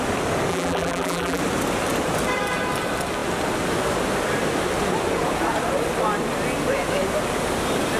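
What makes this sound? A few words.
crowd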